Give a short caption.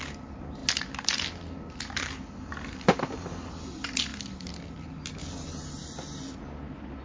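Aerosol spray-paint cans being handled, with a run of sharp, irregular clicks and knocks.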